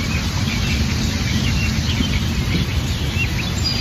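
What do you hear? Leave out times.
Outdoor ambience by a pond: a steady low rumble with birds chirping now and then.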